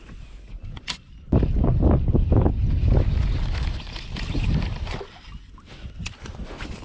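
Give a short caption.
Wind buffeting the microphone in uneven low gusts.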